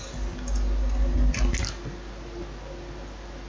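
A few short computer mouse clicks, one about half a second in and a quick pair near one and a half seconds in, over a faint steady hum.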